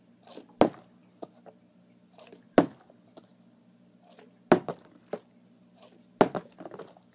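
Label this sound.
plastic bottle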